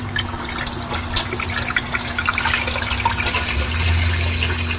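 Caustic carburetor cleaning solution pouring from a plastic jug into a metal paint can full of carburetor parts: a steady trickle of liquid with many small splashes and drips. A low steady hum runs underneath.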